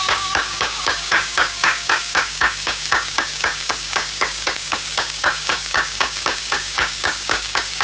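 Audience clapping in unison to a steady beat, about four claps a second.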